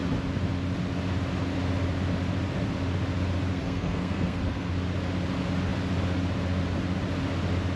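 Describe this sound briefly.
A harbour ferry's diesel engines running at a steady cruising drone, heard from the stern over the rushing churn of the propeller wake, with wind buffeting the microphone.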